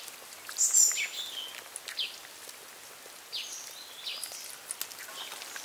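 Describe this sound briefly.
Fish curry simmering in a pan, the oily sauce bubbling and popping.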